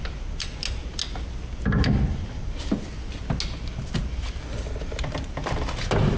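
Scattered clicks and two duller knocks from a ratchet wrench on a cylinder head bolt of a GM 5.3-litre LS V8, the bolt being turned through its 90-degree angle-torque step.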